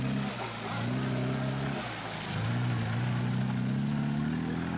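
Small tractor's engine working hard through a mud hole. Its note sags and picks back up twice, then runs steadily.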